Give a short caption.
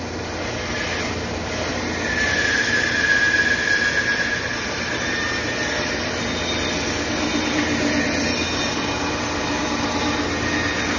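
Shopsmith bandsaw running steadily while its blade cuts through a wooden spatula blank.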